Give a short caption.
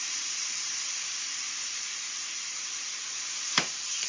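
Sliced mushrooms sizzling in a cast-iron skillet with a splash of wine reducing: a steady, high hiss.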